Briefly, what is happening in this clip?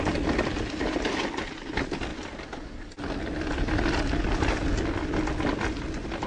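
Mountain bike rolling fast down a dirt singletrack: tyre noise on the dirt, with short knocks and rattles over bumps.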